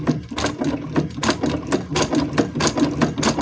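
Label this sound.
sewing machine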